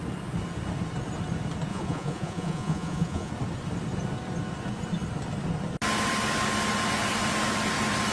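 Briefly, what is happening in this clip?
Heavy trenching machines running and digging in soil.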